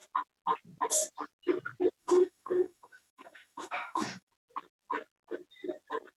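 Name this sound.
whiteboard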